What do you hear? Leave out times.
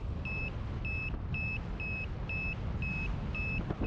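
Paragliding variometer beeping rapidly in short, evenly spaced high beeps, the climb tone that signals the glider is rising in lift.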